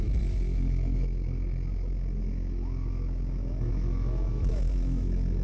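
Live rock band, loud: distorted electric guitars and bass holding low notes, with a couple of short sliding tones above them in the middle.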